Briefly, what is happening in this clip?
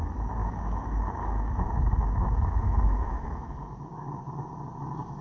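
Small live-steam model locomotive running on its track.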